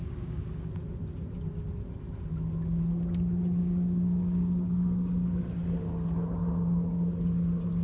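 A distant engine's steady low drone over the lake, louder from about two and a half seconds in and rising slightly in pitch near the end, with faint lapping of small waves on the shore rocks.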